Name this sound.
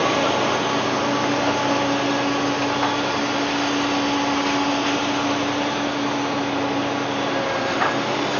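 combine harvester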